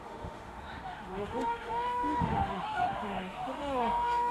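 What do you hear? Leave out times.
Rugby players shouting short calls across the pitch, several voices overlapping.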